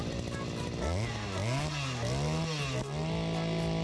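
RELOAD 541 brush cutter's two-stroke engine idling, then revved with a few throttle blips from about a second in, and held steady at high revs near the end.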